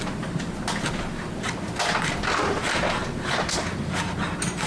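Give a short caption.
Chef's knife chopping garlic on a plastic cutting board.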